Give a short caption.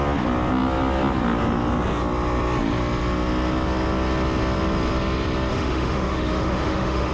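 Kawasaki KX450 dirt bike's single-cylinder four-stroke engine revving up and down as it accelerates and wheelies.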